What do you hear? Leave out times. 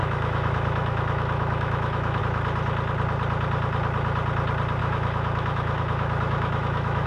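Compact tractor's engine idling steadily.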